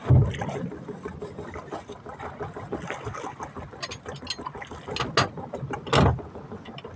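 Light clicking and three sharp knocks against a small boat's hull, one soon after the start and two close together near the end, as a fisherman handles gear over the side.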